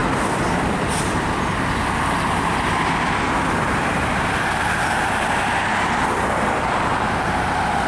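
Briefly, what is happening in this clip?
Diesel engine of a Mack rear-loader garbage truck running steadily at the curb, with cars passing close by and their tyre noise swelling and fading.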